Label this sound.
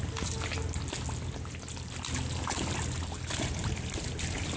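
mud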